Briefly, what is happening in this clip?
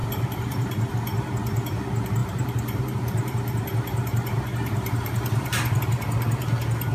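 A homemade magnet-driven crankshaft machine running steadily, its small DC electric motor and spinning flywheel giving a low hum with a fast, light ticking.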